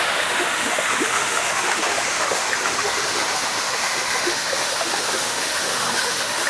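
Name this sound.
waterfall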